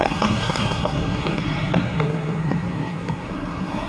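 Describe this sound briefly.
A person diving head-first into the sea.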